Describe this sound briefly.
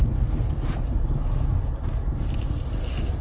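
Car driving slowly over grass: a steady low rumble of engine and tyres.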